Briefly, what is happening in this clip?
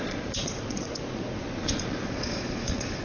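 Small flush cutters nipping leftover bits off a small plastic model part: a dozen or so faint, sharp snips at uneven intervals.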